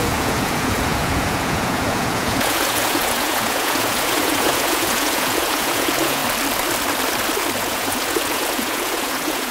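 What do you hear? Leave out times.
Steady rushing and bubbling of hot-spring water.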